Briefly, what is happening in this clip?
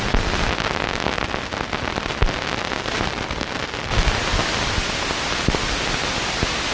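Steady hiss from an old film sound track.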